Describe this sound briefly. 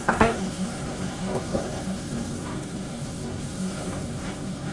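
Youtiao dough sticks deep-frying in a large wok of hot oil: a steady, even sizzle.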